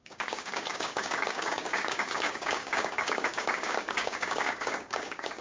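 Audience applauding: many hands clapping at once, fading out near the end.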